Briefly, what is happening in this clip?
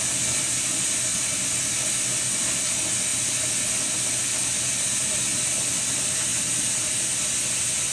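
Samsung WF45N5300AW front-load washer filling.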